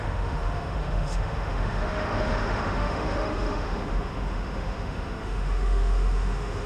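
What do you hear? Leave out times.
Cat 336 excavator's diesel engine running inside the cab, with a hydraulic whine that steps up and down in pitch as the machine is worked.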